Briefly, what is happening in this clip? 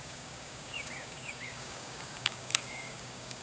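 Songbirds singing.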